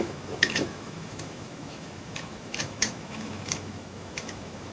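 Scattered light taps and clicks of small plastic toys being handled and set down, about ten over a few seconds, faint over a quiet background.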